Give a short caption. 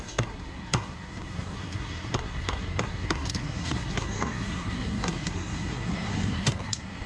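Irregular sharp knocks of a cleaver chopping meat on a chopping block, over a steady low rumble of street traffic.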